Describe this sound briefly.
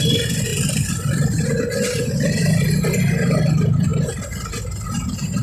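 Motor vehicle engines idling in stopped traffic.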